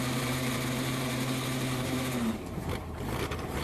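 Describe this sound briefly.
1968 Bombardier tracked snow plow's engine starting in the cold and running.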